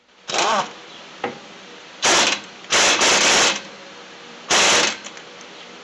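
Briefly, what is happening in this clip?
Air impact wrench running lug nuts onto the wheel studs in about four short, loud bursts of rapid hammering, the first one rising in pitch as the tool spins up.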